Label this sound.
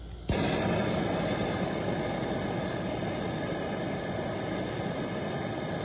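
gas torch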